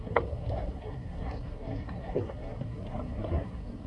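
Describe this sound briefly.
Fishing-boat background: a steady low rumble with a faint steady hum, and scattered light clicks and knocks of tackle and handling on the boat.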